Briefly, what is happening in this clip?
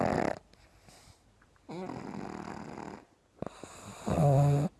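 A pug snoring: three long snoring breaths, the first the loudest, the last with a pitched, buzzing edge.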